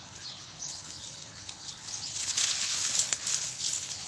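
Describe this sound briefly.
Dry sand-cement being worked by hand: powdery grit hissing as it sifts through fingers, and lumps crunching as they crumble.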